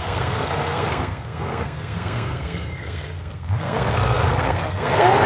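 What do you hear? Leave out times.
Several V8 demolition derby cars running hard, their engines revving up and down as they ram and push one another.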